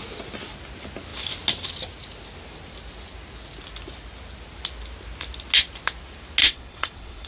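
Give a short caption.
Scattered clicks and light knocks as the glass cap of an alcohol lamp is lifted off and set down on a steel tray.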